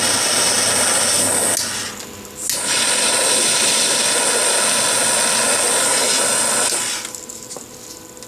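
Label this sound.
butane torch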